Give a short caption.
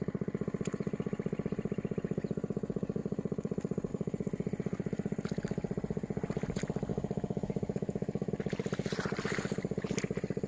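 A small engine running steadily with a rapid, even putter.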